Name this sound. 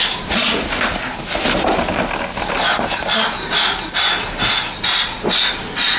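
cockatoo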